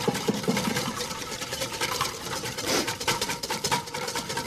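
Wire whisk beating egg yolks and white wine in a stainless steel bowl over a steam bath, its wires clicking and scraping rapidly and steadily against the metal as the hollandaise base is whipped.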